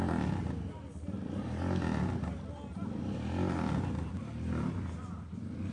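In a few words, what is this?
motorcycle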